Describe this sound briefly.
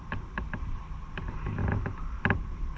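Motorcycle on the move: a steady low rumble of engine and road noise, with irregular short clicks.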